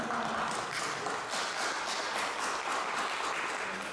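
Audience applauding: many hands clapping together in a steady, dense patter.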